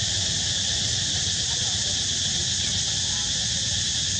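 A steady, high-pitched insect chorus drones without a break.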